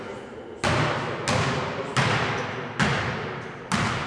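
Basketball dribbled on a hardwood gym floor: five bounces about two-thirds of a second apart, each a sharp thud with a short echo in the hall.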